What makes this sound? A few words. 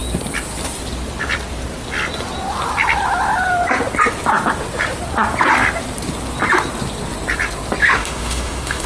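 duck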